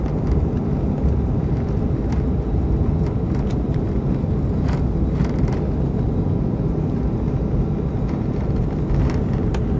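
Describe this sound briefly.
Cabin noise of an Airbus A319 taxiing: the steady low rumble of its jet engines at idle and the rolling gear, with a few brief knocks.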